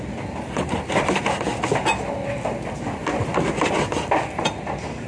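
Knife cutting on a chopping board: irregular sharp knocks, a few a second, with light clinks of utensils.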